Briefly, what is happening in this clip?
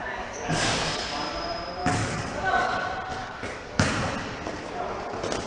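Basketball bouncing repeatedly on an indoor gym court, with sharp thuds throughout, as players' voices call out across the hall.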